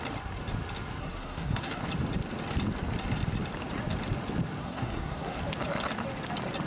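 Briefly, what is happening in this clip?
Steady noise of riding a bicycle on a paved trail: wind on the microphone and tyre rumble, with scattered small clicks and rattles.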